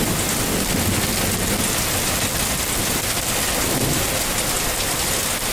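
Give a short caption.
Steady heavy rain hissing.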